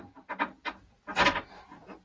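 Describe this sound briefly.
Window regulator parts being handled and fitted inside a car door: plastic and metal parts rubbing, scraping and clicking against the door cavity in irregular bursts, with quieter stretches between.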